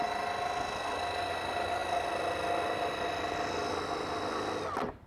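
Electric gear motor of a greenhouse roll-up side curtain running steadily with a whine, turning the roll bar that winds the curtain. It stops with a short knock about five seconds in.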